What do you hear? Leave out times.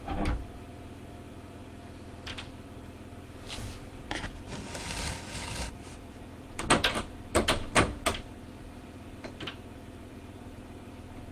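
Puppy's paws knocking and scraping at a uPVC glazed door and rattling its lever handle, as the paws slip on the wet handle. The knocks come in scattered clusters.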